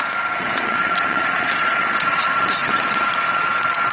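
Canadair amphibious water bomber's engines running on the runway, heard across the airfield as a steady hiss with a constant high whine. Scattered short sharp clicks sound over it.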